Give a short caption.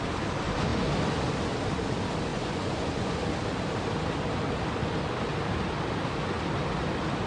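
A small waterfall steadily rushing as water cascades over rocks.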